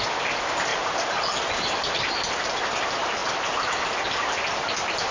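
Light rain: a steady hiss with many small scattered ticks of drops.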